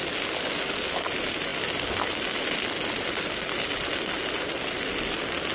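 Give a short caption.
Meat and halved tomatoes sizzling in a grill pan over a camping gas stove: a steady, even hiss, with a couple of faint pops.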